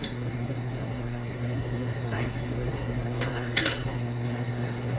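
A few sharp metallic clinks as hands and a metal bar work the bolted clamps on a stainless steel tank lid, over a steady low mechanical hum.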